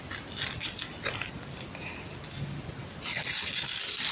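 Paper handled and torn open as a layer of a homemade paper toy package is unwrapped: small crinkles and clicks, then a louder tearing rustle about three seconds in that lasts about a second.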